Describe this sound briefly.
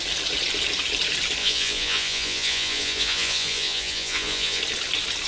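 Eggs frying in oil in an aluminium wok, a sizzle with frequent small crackles.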